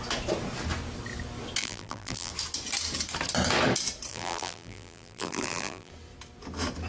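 Steel and friction clutch plates clinking and scraping against each other and the drum as they are worked out of a Ford 6R80 transmission's E (overdrive) clutch drum, in irregular clusters of small metallic clicks.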